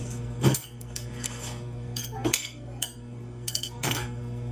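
Metal spoon clinking and knocking against a ceramic soup bowl and plate, about seven short clinks with the loudest just under a second in, over a steady low hum.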